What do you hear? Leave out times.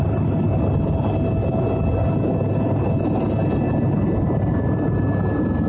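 Helicopter turbine engine and rotor heard from inside the cabin while the helicopter is on the ground: a loud, steady rumble with a high turbine whine.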